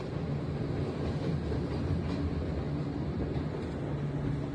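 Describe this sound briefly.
Train running, heard from aboard a carriage: a steady rumble with a low drone and occasional clicks from the rails.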